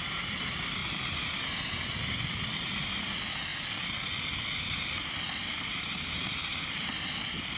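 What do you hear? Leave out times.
Multi-rotor camera drone's propellers whining steadily, several tones wavering up and down in pitch together, over a rushing noise.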